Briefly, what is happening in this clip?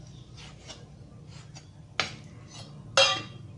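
Chef's knife cutting raw pork and knocking on a wooden cutting board: a few sharp knocks.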